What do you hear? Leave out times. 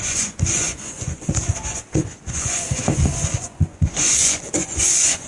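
Hands patting, pressing and rubbing kinetic sand into a ball: a string of irregular soft thumps with scratchy rustling in between.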